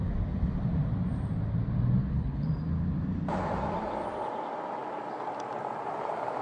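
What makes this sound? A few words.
car engine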